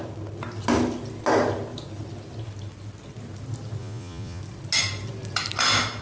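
A metal spoon stirring thick korma gravy in a metal pot, knocking sharply against the pot four times, each strike ringing briefly: twice about half a second in, twice near the end.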